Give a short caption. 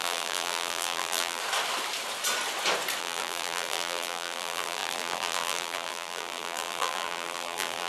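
Hailstorm: hailstones pelting down in a loud, dense patter of countless sharp ticks.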